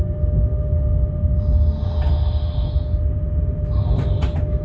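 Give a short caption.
Locomotive running slowly, heard from inside the cab: a steady low rumble with a constant hum.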